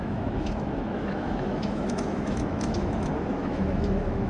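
City street traffic noise, steady and fairly loud, with a run of light clicks about halfway through.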